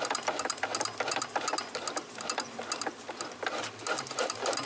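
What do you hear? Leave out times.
TV16 bench lathe with its chuck turned by hand to cut an M6 thread with a tap into a duralumin adapter: fast, irregular clicking and rattling of the machine and tap.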